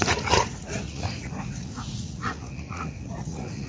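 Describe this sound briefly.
Golden retrievers at play.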